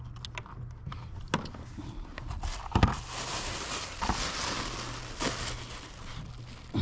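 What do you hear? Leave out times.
Water lapping and sloshing against a plastic kayak hull, with irregular knocks and scrapes from gear on board.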